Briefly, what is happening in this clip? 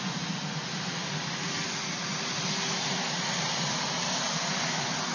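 Marine One presidential helicopter's turbine engines running on the ground: a steady high-pitched whine over a constant rush of engine and rotor noise.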